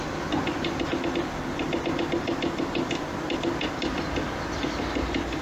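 Great tit pecking at the wooden feeder perch: a run of quick, sharp taps, several a second, coming in bursts with short pauses between them.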